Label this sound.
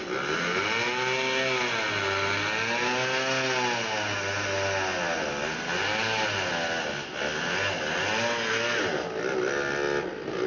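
engine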